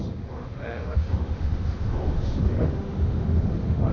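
Wind buffeting an action-camera microphone on a moving chairlift, a steady low rumble throughout, with snatches of indistinct talking over it.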